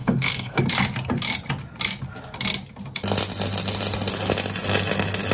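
A ratchet wrench clicking in short strokes, tightening the bolt on a steel gearbox mounting bracket. About halfway through, an electric welding arc strikes and runs with a steady crackle and low hum, welding the bracket to the buggy's frame.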